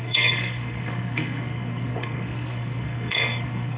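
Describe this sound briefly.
Metal fork clinking against a ceramic bowl while turning chicken in egg wash.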